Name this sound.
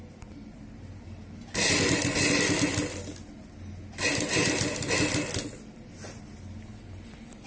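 sewing machine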